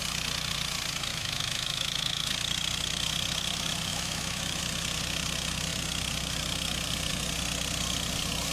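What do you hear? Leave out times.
Mini combine harvester's engine running steadily.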